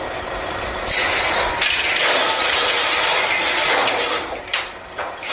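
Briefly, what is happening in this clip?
Drilling-rig floor machinery while the next joint of drill pipe is pulled from the rat hole and made up: long bursts of hiss.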